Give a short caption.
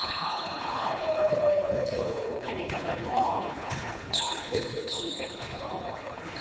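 Basketball game echoing in a gymnasium: a ball bouncing on the hardwood court, short high squeaks, and voices of players and spectators calling out.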